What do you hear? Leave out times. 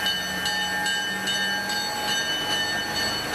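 Diesel switcher locomotive running as it slowly moves another locomotive through the shed.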